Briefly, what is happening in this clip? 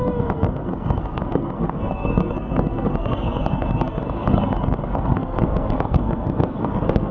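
Aerial fireworks display going off continuously at a distance: a steady rumble of booms with dense, rapid crackling pops throughout.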